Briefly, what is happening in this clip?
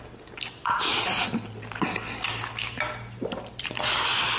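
Close-up mouth sounds of eating braised pork intestine with rice: wet chewing, smacking and sucking.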